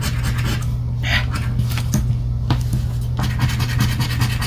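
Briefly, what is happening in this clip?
Scratch-off lottery ticket being scratched with a round scratcher tool: fast rasping strokes across the card's coating, with a few brief pauses.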